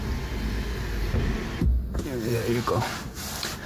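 Electric moonroof motor of a Mazda CX-30 running as the glass panel slides, a steady low hum for about two seconds that ends with a dull thump.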